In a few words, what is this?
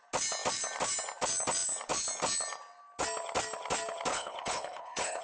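pistol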